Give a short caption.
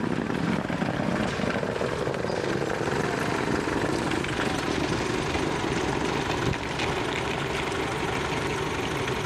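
A vehicle engine idling steadily with a rough, knocking rattle.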